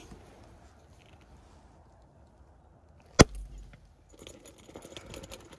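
A small cast-iron grain puffer's lid released under about 12 bar of pressure: one sharp bang about three seconds in, with a brief low rumble of escaping steam. Light rattling follows as the puffed rice blows into the cloth sack.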